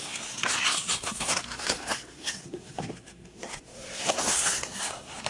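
Pages of a book being leafed through, with paper rustling and scattered light clicks and knocks of handling.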